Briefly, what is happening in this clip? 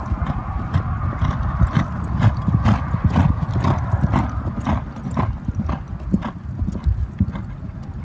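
Hoofbeats of a mare loping on loose sandy dirt.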